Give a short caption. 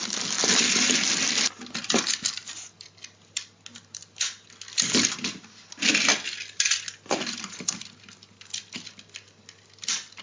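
Toy packaging being handled.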